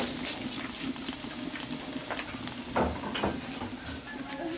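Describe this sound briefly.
Food sizzling in a hot pan over steady frying hiss, with a scatter of sharp knocks and scrapes as it is stirred.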